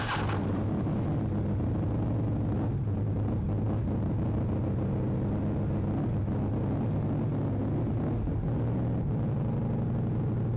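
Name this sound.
motorcycle engine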